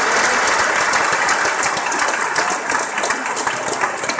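Crowd applauding, the clapping thinning out to scattered claps toward the end.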